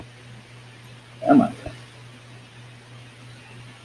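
A man's brief wordless vocal sound, about one and a half seconds in, over a steady low hum. There are a couple of faint clicks.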